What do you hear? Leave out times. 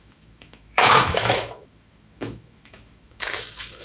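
Slime mixed with foam beads and sequins being squished, folded and kneaded by hand, giving an irregular crunchy crackle.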